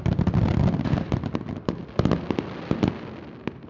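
Fireworks going off: a rapid string of sharp crackling pops over a low rumble. The pops thin out and the sound fades over the last second or so.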